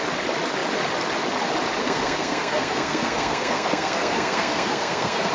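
Shallow rocky stream running steadily over stones, the continuous rush of a small riffle.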